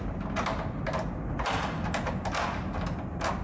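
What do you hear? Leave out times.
Mortice sashlock on a door clicking as its lever handle and newly fitted thumbturn Euro cylinder are worked to test the lock: about twenty sharp metal clicks at irregular intervals.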